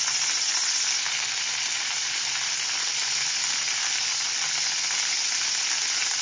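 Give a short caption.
Spring-fed waterfall: a constant, even rush of falling and splashing water.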